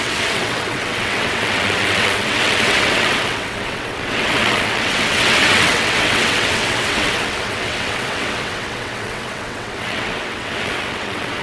Daren St., Tamsui Dist., New Taipei City - typhoon
typhoon, wind
Zoom H2n MS+XY
New Taipei City, Taiwan, 28 September 2015